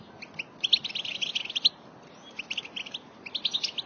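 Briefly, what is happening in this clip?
European goldfinch twittering.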